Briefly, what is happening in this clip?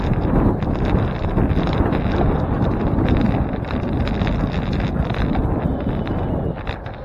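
Wind buffeting the microphone of a bicycle-mounted camera while riding, over a steady rumble of tyres on pavement, with frequent small rattles and knocks from bumps in the road.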